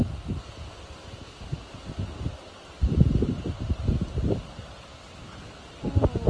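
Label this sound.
wind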